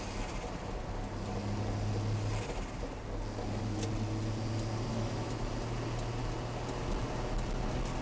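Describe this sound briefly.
Vehicle engine accelerating.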